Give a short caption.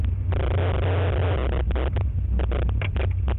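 Subaru boxer engine droning under load, heard from inside the car on a rallycross run over wet dirt, with a dense patter of stones and mud hitting the underbody and wheel wells and bursts of tyre-on-dirt hiss.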